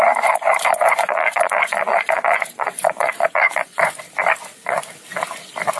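Garlic and ginger being ground on a shil-nora, a flat stone slab worked with a hand-held stone roller: stone scraping on stone in quick back-and-forth strokes. The strokes run almost together for the first couple of seconds, then come apart to about two or three a second.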